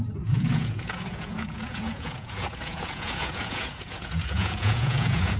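A paper takeaway bag is crinkled and rustled as hands rummage inside it. The dense crackling starts about half a second in and runs until near the end, with a low, wavering hum underneath.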